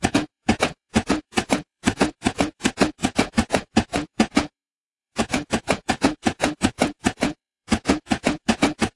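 Enigma cipher machine keys clacking as letters are typed one at a time, the rotors stepping with each key: a quick, even run of sharp clicks, often in close pairs, with two short pauses about four and a half and seven and a half seconds in.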